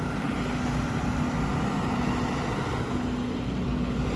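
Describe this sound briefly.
Diesel engine of a double-drum asphalt road roller running steadily, with a car driving past close by.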